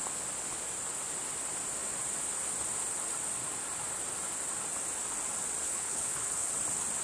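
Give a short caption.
Steady, high-pitched chirring of insects in summer forest undergrowth.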